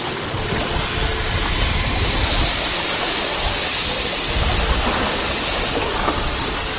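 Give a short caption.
Steaks sizzling on a rail-mounted gas barbecue: a steady, loud hiss, with wind and sea rush rumbling underneath at times.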